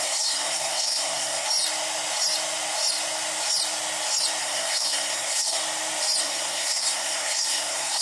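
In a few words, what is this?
CNC router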